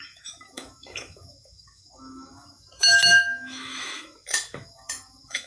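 A single sharp clink of tableware about two and a half seconds in, ringing briefly, among quiet small clicks and mouth sounds of someone eating by hand.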